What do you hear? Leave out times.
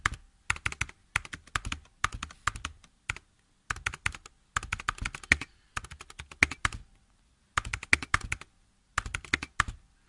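Typing on a white Apple MacBook keyboard: quick runs of key clicks in bursts, broken by short pauses.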